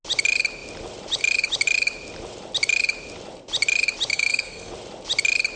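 Dolphin calling: a series of about eight short pulsed calls, each under half a second and some coming in pairs, over a steady background noise.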